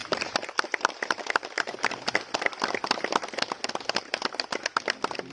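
Crowd applauding: many hands clapping in a dense, uneven patter.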